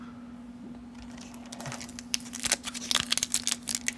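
Wax card-pack wrapper crinkling and crackling as it is worked open by hand, a rapid run of sharp crackles that starts about one and a half seconds in and grows busier.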